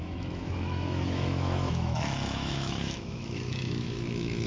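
Scooter engine running steadily as it is ridden. About one and a half seconds in comes a short burst of hissing noise.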